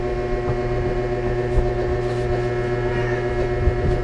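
Steady motor hum with several fixed pitches.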